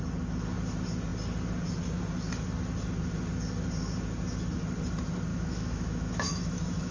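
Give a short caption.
A steady low mechanical hum throughout.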